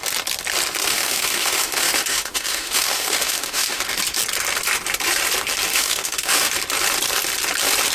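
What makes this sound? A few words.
packing wrap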